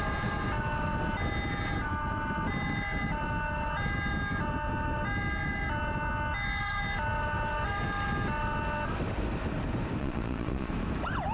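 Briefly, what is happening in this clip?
Emergency siren sounding a two-tone pattern, switching steadily back and forth between two pitches, over wind and road noise from a moving motorcycle.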